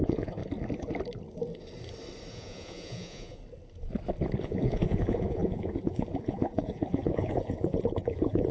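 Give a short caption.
Scuba diver breathing through a regulator underwater. There are five short hisses of inhaled air, with long, loud bubbling rumbles of exhaled air between them.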